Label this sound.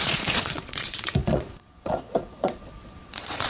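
packaging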